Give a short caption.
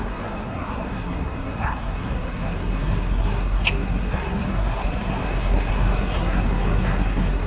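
City street ambience.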